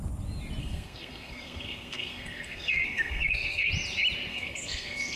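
Several small birds chirping and calling in quick, overlapping whistled notes, loudest in a burst about three to four seconds in. There is a low rumble in the first second.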